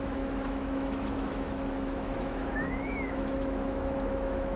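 Steady drone of passing ships' engines, a hum holding a couple of steady tones over an even hiss, from the container ship and the tug beside it. A short whistle rises and falls about halfway through.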